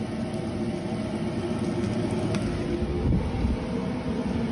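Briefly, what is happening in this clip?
Steady fan hum in a food-truck kitchen.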